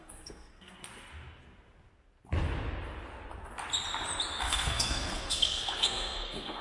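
Table tennis rally: the ball clicks sharply off the bats and the table, about two hits a second, starting about three and a half seconds in, each hit ringing briefly in the hall.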